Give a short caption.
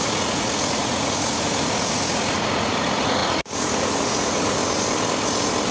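Compressed-air spray gun hissing steadily as it sprays glaze finish onto a wooden panel, with a steady mechanical drone underneath.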